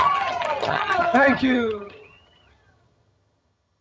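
A person's high, wordless voice wailing, its pitch gliding up and down, for about two seconds before it fades out.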